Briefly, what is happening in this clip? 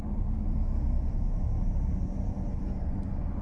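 Steady low engine and road rumble heard from inside a moving vehicle.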